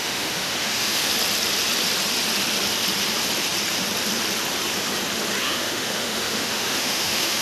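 Floodwater from a breached river embankment rushing fast through a flooded village: a steady, unbroken rush of turbulent flowing water.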